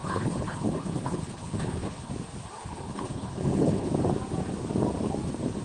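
Indistinct chatter of a crowd of visitors talking all at once, with no single voice standing out.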